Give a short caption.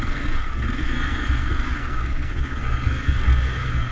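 KTM enduro dirt bike engines running as the bikes climb a rocky track, the throttle rising and falling.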